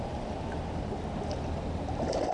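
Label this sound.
handling noise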